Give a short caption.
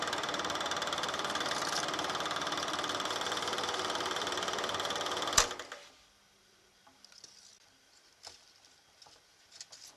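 Sankyo Dualux 1000 8 mm film projector running with a steady mechanical whir.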